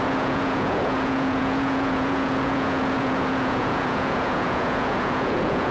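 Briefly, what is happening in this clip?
Electric motor and propeller of a ParkZone F4U Corsair RC plane in flight, heard from its onboard camera: one steady tone under loud wind rush on the microphone.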